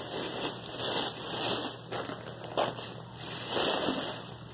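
Plastic shopping bag crinkling and rustling in irregular swells as items are handled, with one sharp click a little before the middle.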